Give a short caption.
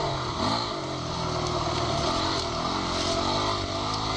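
Off-road dirt bike engine revving up and down again and again as the rider throttles and shifts along a twisty woods trail, heard from the rider's seat.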